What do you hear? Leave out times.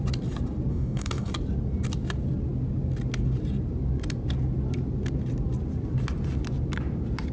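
Scissors snipping construction paper in short, irregular snips, cutting small triangular notches around the edge of a paper circle to shape flower petals.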